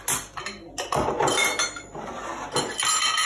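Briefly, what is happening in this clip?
A metal teaspoon clinking against a cooking pot and glass spice jars being handled and set down on the counter.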